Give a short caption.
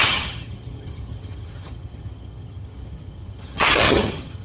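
Baseball bat hitting front-tossed balls.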